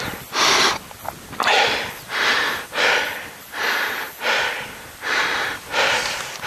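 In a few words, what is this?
breathing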